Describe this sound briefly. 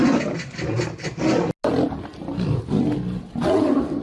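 A lion and a tiger fighting, roaring and snarling at each other almost without pause.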